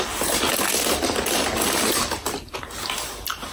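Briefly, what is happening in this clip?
Potato chips being bitten and chewed close to the microphone: a run of crisp, irregular crunches.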